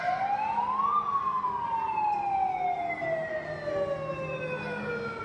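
Wailing fire-engine siren on a children's mock fire truck ride: a slow sweep that rises to its peak about a second in, then falls slowly over the next five seconds before starting to rise again near the end.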